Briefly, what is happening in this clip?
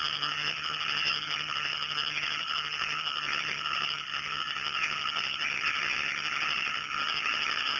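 Dense chorus of small frogs and crickets calling together: a steady mass of overlapping rapid trills and chirps, with a low steady drone underneath.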